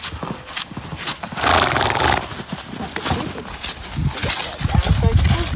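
A horse's hooves clopping on the barn floor and then thudding onto snow as it is led out on a rope. A loud breathy rush comes about one and a half seconds in.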